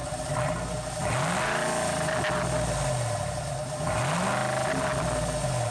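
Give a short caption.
2009 Ford F-150's 5.4-litre three-valve V8, fitted with an electric exhaust cutout, idling.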